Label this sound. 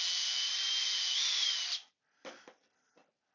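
drill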